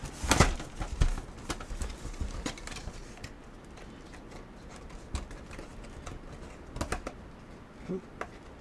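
Trading card packs and their cardboard and plastic packaging being handled, giving light scattered clicks and ticks, with one sharper click about half a second in. A short falling tone comes right at the start.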